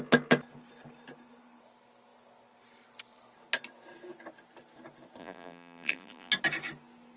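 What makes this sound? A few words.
bench vise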